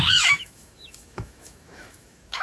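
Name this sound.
bird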